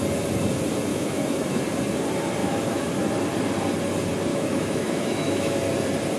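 Steady, even whir of CNC machining centres running in a machine shop, with a faint constant tone.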